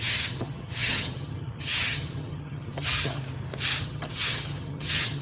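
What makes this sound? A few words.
broom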